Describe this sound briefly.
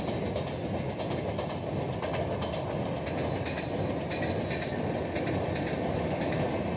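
Passenger express hauled by a WAP-7 electric locomotive passing at speed.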